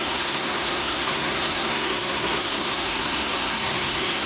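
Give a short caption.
Sawmill band saw machinery running steadily: a constant engine hum with a loud high hiss and no change in pace.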